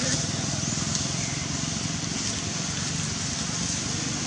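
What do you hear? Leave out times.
Steady outdoor background noise: a continuous low rumble with a murmur of voices and a steady high hiss, without pauses.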